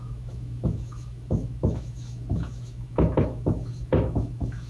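Dry-erase marker writing on a whiteboard: a run of short taps and strokes as figures are written, coming closer together from about three seconds in, over a steady low hum.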